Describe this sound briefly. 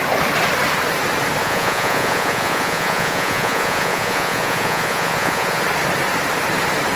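Shallow mountain creek rushing over rocks and small cascades, a steady, even water noise.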